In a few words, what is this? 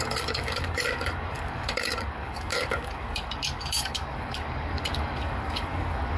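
plastic adapters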